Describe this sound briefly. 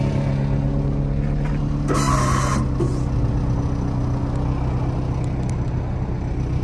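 A Subaru Sambar truck's small four-cylinder engine idling steadily while the hydraulic dump bed is lowered.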